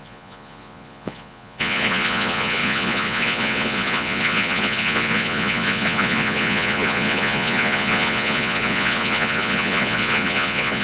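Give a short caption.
A few light clicks.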